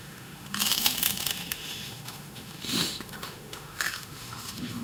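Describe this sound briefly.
A person chewing a crusty bread-roll salami sandwich: faint chewing and crunching.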